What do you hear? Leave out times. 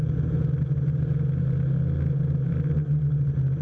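Storm Drone quadcopter's electric motors and 10-inch propellers, heard close up from the GoPro mounted beneath it.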